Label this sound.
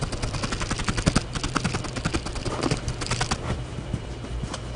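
felting needle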